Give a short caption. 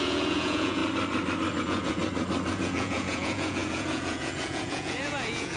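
Diesel tractor engine running loudly at close range, with a steady low rumble and even knocking pulses.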